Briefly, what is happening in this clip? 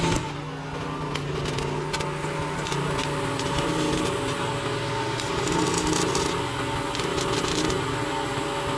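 Stick welding with a small portable arc welder on steel pipe: a steady electrical hum from the welder.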